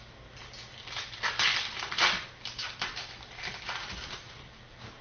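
Trading cards and their foil packs being handled: irregular scratchy crinkling and rustling, loudest about two seconds in.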